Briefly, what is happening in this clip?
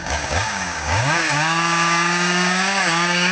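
Husqvarna 395 two-stroke chainsaw bucking felled rubber-tree logs, its engine revved up and falling back over and over as it cuts.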